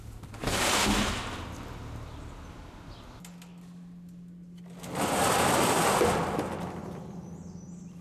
Make Noise Listening Exercises Reel 1
Formatted for use in the Make Noise Morphagene.
acousmatic, field-recording, mgreel, morphagene